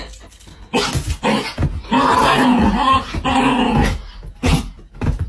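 A dog vocalizing: a few short pitched sounds, then a longer wavering call lasting about two seconds midway, then more short sounds.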